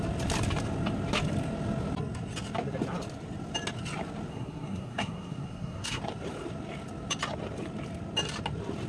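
Raw chicken pieces being put into a large cooking pot of masala, with a run of irregular knocks and clatters of pot and utensils. A steady hum runs underneath.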